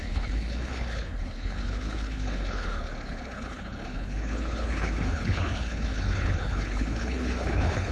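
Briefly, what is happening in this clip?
Dacia Duster's 1.5 dCi four-cylinder turbodiesel running as the SUV drives down a stony dirt track and passes close by, growing steadily louder.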